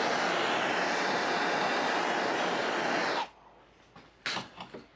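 Handheld torch blowing a steady, loud hiss for about three and a half seconds, then shut off suddenly, heating an aluminum hood panel to soften the metal for paintless dent repair. A single sharp click follows about a second later.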